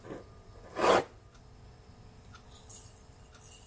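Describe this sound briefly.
Milk poured from a glass bottle into a glass bowl: a few short splashes, a ringing glass clink, and the stream of milk.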